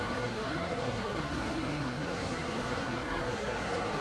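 Steady background hum and rush of shopping-mall ambience, mostly air-handling noise with a low rumble.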